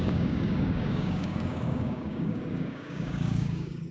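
Motor vehicles passing close by on the road: engine hum and tyre noise that cut off suddenly near the end.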